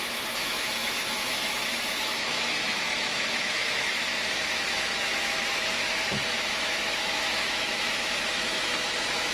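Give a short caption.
Band sawmill ripping a beam of acacia hardwood: a steady motor hum and the continuous noise of the band-saw blade in the cut.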